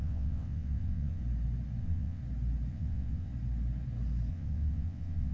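Steady low rumbling hum with a few even low tones in it, like a motor or fan running.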